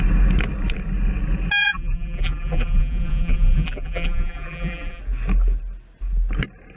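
Wind buffeting a bicycle-mounted camera's microphone while the bike rolls, with scattered clicks and rattles from the mount. There is a brief high beep about one and a half seconds in. The wind noise drops away as the bike slows to a stop, and a short steady tone follows about a second later.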